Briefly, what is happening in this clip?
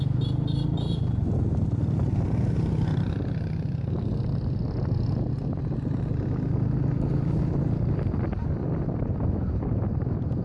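Motorcycle engine running steadily as the bike rides along, heard from on the bike with road noise.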